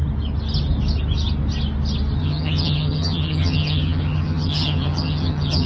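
Small birds chirping continuously, short high chirps several times a second, over a steady low hum.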